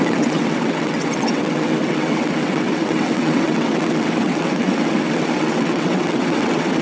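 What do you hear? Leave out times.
Steady in-cabin road and engine noise of a vehicle cruising on a highway.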